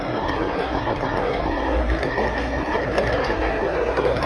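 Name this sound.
model train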